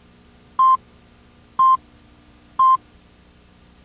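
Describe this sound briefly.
Tape-slate countdown beeps.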